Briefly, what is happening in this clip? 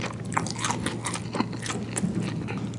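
Close-miked eating of fresh fried chicken and crinkle-cut fries: bites and chewing with many small crisp crunches.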